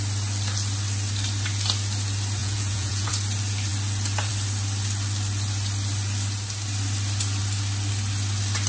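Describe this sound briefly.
Burger patties, bacon and onion rings sizzling on an electric teppanyaki griddle, with a few light clicks of tongs and a spatula on the plate, over a loud steady low hum.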